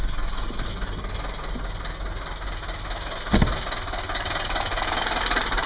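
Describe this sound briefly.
A few faint clicks.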